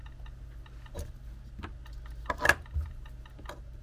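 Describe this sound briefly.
Hands handling insulated wire and heat-shrink tubing: a short rustle and a few sharp clicks.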